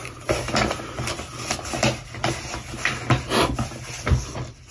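Paper mailing envelope being handled and opened: an irregular run of short, crisp paper rustles and crackles.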